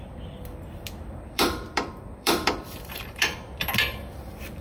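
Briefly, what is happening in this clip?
Ratcheting torque wrench tightening the lower shock bolt on a truck's front suspension to 70 foot-pounds: irregular sharp metallic clicks.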